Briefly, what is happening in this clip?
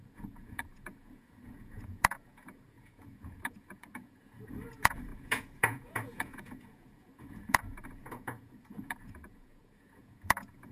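Choppy water sloshing and slapping against a fishing boat's hull as a low, uneven noise.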